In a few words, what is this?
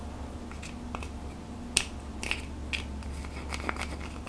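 eyeshadow scraping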